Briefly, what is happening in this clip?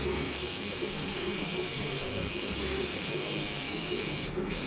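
Electric tattoo machine buzzing steadily as it works on skin.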